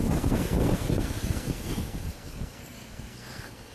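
Strong cyclone winds buffeting the microphone in irregular gusts, a low rumble that eases off over the last two seconds.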